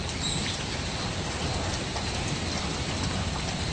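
Light rain falling, with scattered drips ticking irregularly.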